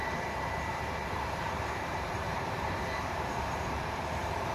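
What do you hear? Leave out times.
Intercity passenger train running at speed on electrified main line, heard from on board.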